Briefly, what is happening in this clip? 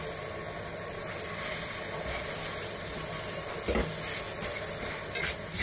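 Eggs, tomatoes and spinach sizzling in a frying pan while a spatula stirs and scrapes through them, with scattered knocks of the spatula against the pan.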